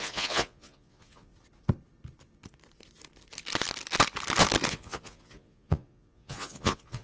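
Foil trading-card pack wrappers being torn open and crinkled by hand, in three bursts of tearing and rustling with a few sharp taps between them.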